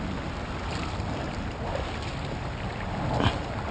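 Shallow creek water being stirred and splashed by hands and a dip net while wading, with wind buffeting the microphone. A short, sharper splash or knock comes about three and a half seconds in.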